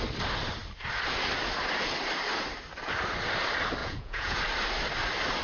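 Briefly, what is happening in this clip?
Wind rushing over an action camera's microphone at skiing speed, mixed with skis scraping over spring snow.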